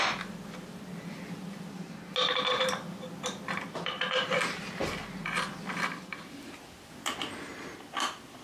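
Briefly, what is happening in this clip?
Metal clinks and rattles of steel clamping studs, nuts and washers handled and fitted, and a spanner tightening them, as a phenolic template plate is clamped down on a rotary table. Single sharp clicks.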